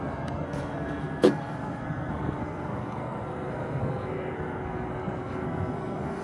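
Steady rushing wind and the whir of a small vertical-axis wind turbine spinning, its foam-and-aluminium blades sweeping past close by. There is one sharp click about a second in.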